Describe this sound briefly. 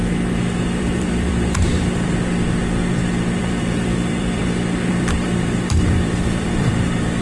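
Steady low electrical hum of room and machine noise, with a few isolated sharp clicks from mouse and keyboard use.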